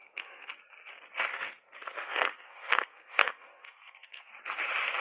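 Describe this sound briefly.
Chunks of frozen purple ice dusted with matcha tea powder and milk powder being bitten and chewed close to clip-on microphones.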